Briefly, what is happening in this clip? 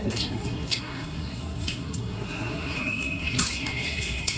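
People eating momos fast: scattered soft, wet clicks and smacks of chewing mouths, over a low steady hum.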